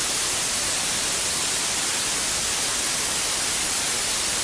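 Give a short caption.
Steady, even hiss like static, unchanging throughout, with no crackles or pops.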